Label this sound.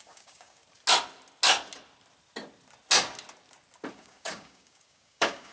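knocks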